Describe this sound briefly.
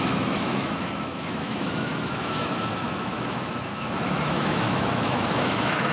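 Motor vehicle noise.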